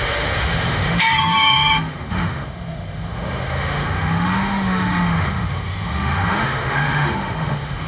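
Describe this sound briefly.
Engines of two off-road trucks, a six-wheel drive and a four-wheel drive, revving hard in a tug-of-war pull against each other, the revs rising and falling over and over as the tires spin in the sand.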